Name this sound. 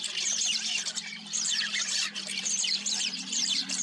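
water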